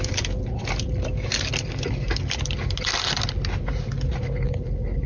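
Close-up crunching and chewing as a crispy fried hash brown is bitten into and eaten, with the loudest crunch a little past two and a half seconds in.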